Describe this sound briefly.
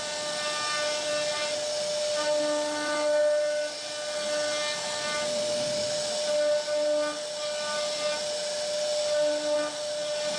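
CNC router spindle running with a steady high whine while its bit carves a relief pattern into a wooden door panel.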